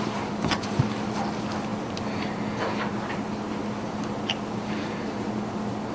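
A few faint, sharp clicks of metal dissecting instruments being handled, over a low steady hum.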